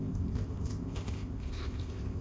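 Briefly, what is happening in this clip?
Train heard from inside the passenger carriage: a steady low rumble with scattered light clicks.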